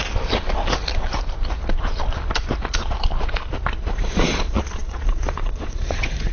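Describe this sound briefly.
Close-miked biting and chewing of a large glazed, waffle-patterned cookie: irregular crunches and crackles go on throughout.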